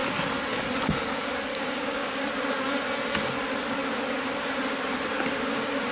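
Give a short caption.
Honeybees buzzing steadily in a low, many-toned drone.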